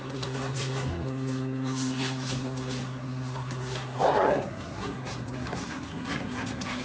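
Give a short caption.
A steady low mechanical hum throughout.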